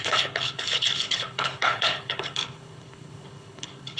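A spoon stirring flour batter in a plastic bowl: quick, uneven scraping strokes that stop a little past halfway through.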